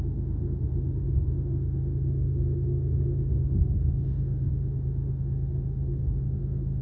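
Low, steady rumble with a constant hum of distant GE diesel locomotives working hard under load, hauling a loaded coal train up a steep grade.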